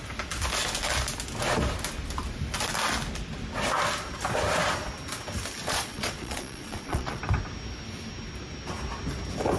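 Gritty potting soil being dropped and spread by hand in a plastic planter trough: faint, irregular rustling and scraping of grit against the plastic, the loudest scrape about four seconds in.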